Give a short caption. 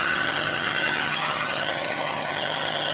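Two-wheel walking tractor's single-cylinder diesel engine running steadily in the distance as it levels the flooded paddy mud.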